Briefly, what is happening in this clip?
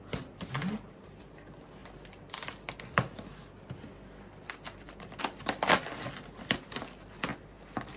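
Packing tape on a cardboard shipping box being slit and torn open by hand, with crinkling, scrapes and sharp clicks of cardboard handling.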